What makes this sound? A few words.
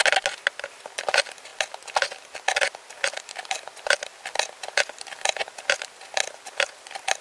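embroidery needle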